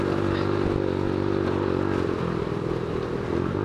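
Small 50cc scooter engine running at high revs under way, heard from the rider's seat with wind and road noise. The revs ease off a little past halfway and climb again near the end.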